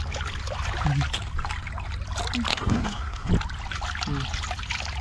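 Muddy water pouring out of a pipe and trickling steadily over rocks in a shallow channel, with a few short low sounds breaking in now and then.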